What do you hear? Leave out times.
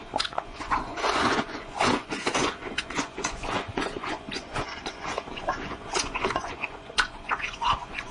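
Ice being bitten and chewed: repeated crisp crunches and crackles in irregular clusters.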